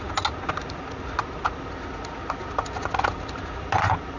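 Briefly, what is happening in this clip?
Scattered metallic clicks and knocks of small hand tools against the steel frame of an antique boot pistol as a seized screw is worked at.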